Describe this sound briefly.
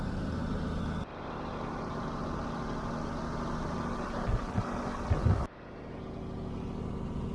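Tractor engine running steadily while pulling a grain drill, heard from inside the cab, in several spliced clips that each break off suddenly.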